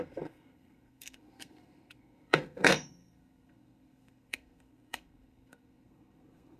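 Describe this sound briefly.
Small metal clicks and clinks from a Dillon XL650 powder bar and its adjustment bolt being handled and turned in the fingers.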